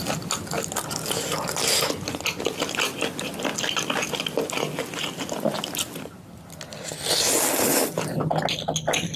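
Close-miked mukbang eating of noodles in red sauce: wet chewing and lip smacking, dense and clicky. After a short lull, a louder slurp of noodles comes just past the middle.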